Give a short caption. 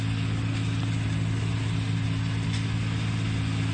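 New Holland Clayson 8060 combine harvester's diesel engine running steadily under load while it cuts rice.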